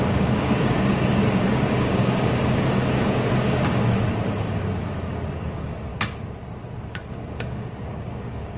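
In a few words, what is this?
appliance hum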